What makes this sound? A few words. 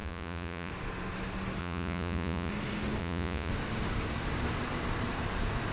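fire engine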